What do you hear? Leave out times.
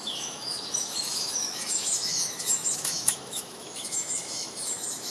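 Small songbirds chirping and calling, many short, varied high chirps and trills over a steady background hiss.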